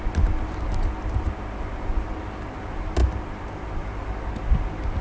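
A few slow keystrokes on a computer keyboard: scattered single clicks about a second apart, over a steady low rumble.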